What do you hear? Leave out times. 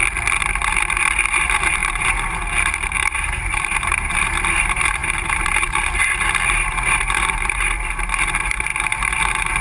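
ATV engine running steadily while riding a rough dirt trail, heard from on board the machine.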